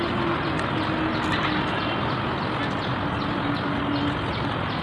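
A dove cooing, a low note held in a few broken pieces that stops about four seconds in, over steady outdoor background noise. Faint clicks of a fork and spoon on a plate come through now and then.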